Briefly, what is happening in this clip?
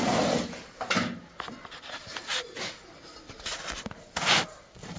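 Hand work with a trowel and cement mortar: irregular scrapes of the trowel in the mortar basin and short knocks as ceramic tiles are set against the wall.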